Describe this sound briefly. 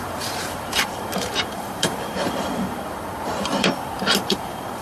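A gloved hand tapping and pressing on a car's rear wheel-arch trim and fuel filler door: a few light clicks and taps.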